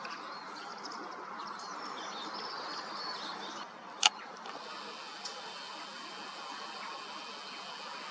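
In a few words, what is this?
bird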